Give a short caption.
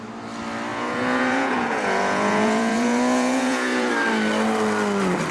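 Rally car engines revving hard as the cars drive past on a stage. The engine pitch rises and falls as each car accelerates and lifts off.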